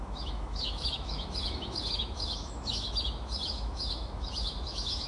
Friedenthal-Park, Berlin, Germany - Beside Werkstaettestrasse 9
Warm weather, Sunday atmosphere along the cobbled road leading to the DB rail yards. Some of these old works house have been renovated, some are derelict. Sparrows chirp, a wood pigeon calls.